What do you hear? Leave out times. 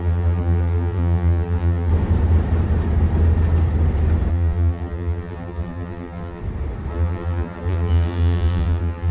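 Diesel engine of a Hino AK3HR Ranger bus running with a steady low drone.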